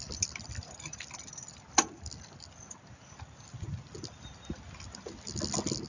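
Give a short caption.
Bicycle rattling and clinking over a rough trail, with irregular sharp knocks and a metallic jangle from loose parts.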